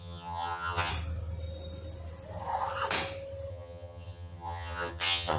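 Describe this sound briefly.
Kitchen knife cutting a sheet of rolled dough into strips on a wooden rolling board.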